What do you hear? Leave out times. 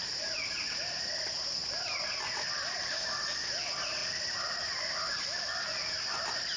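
Forest insects droning steadily at a high pitch, with birds calling over them.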